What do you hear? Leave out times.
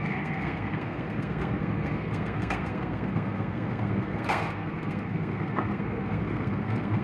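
Biomass straw briquette machine running steadily while extruding briquettes from its die: a dense, continuous mechanical noise with a low hum.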